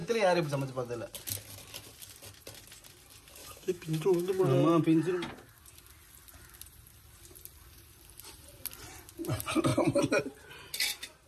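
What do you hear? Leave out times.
A metal spatula and steel dishes clinking against a flat iron frying pan (tawa).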